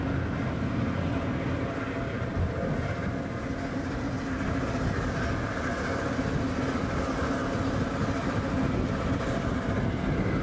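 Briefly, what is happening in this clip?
A Zillertalbahn narrow-gauge train running along the line, heard from aboard as a steady rumble of wheels on the rails.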